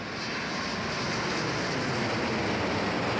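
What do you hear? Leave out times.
Twin-engine jet airliners on landing approach fly low overhead, one after another.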